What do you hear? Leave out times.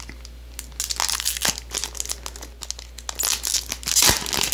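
A foil trading-card booster pack being torn open by hand: crinkling and crackling of the foil wrapper with sharp rips.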